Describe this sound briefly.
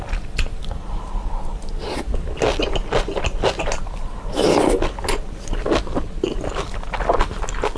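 Close-miked eating: wet chewing and biting with many small mouth clicks as kimchi and spicy Chinese glass noodles are eaten.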